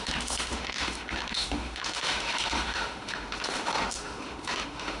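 Plastic ice-cream wrapper crinkling as a chocobar is pulled out of it, with irregular small clicks and scrapes of eating at the table.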